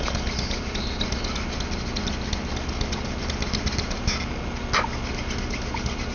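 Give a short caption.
Hand-drill friction fire: a wooden spindle extended with a cattail reed is spun between the palms in the notch of a fireboard, giving a faint, scratchy rubbing in long stretches, broken by a few short sharp knocks. It is the stage of drilling the board to raise an ember.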